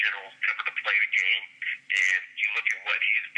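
Speech over a telephone line, with a faint steady hum underneath.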